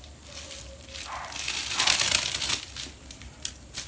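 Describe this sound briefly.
Plastic bubble wrap and packing tape being slit with a box cutter and pulled apart: irregular crinkling and rustling.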